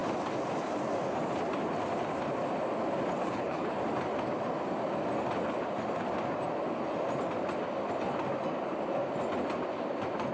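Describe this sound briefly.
Narrow-gauge passenger coaches rolling across a trestle bridge, their wheels clattering over the rail joints.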